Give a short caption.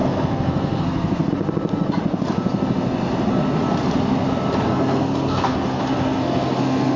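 Tandem-rotor logging helicopter hovering overhead on a long line, its rotors beating in a fast, steady chop over the engine noise.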